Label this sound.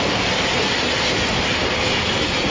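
steam train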